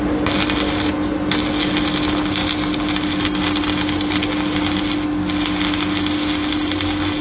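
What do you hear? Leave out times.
Electric arc welding on a steel tractor rotary tiller shaft: the arc crackles and sizzles continuously, breaking off briefly again and again, over a steady low hum.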